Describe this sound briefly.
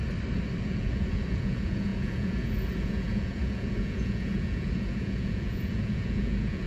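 Empty coal cars of a freight train rolling past.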